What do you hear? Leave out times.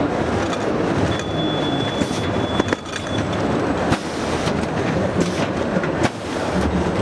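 Automatic two-line perforating machine for coreless bags on roll running: a steady mechanical clatter of rollers and perforating gear, with sharp clicks now and then.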